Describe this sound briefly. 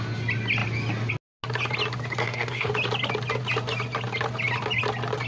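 A flock of month-old Rhode Island Red and Black Australorp chicks peeping and cheeping continuously, with a steady low hum underneath.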